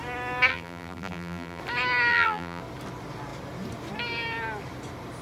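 Cat meowing three times, the middle meow the longest and loudest, with a sharp click at the end of the first.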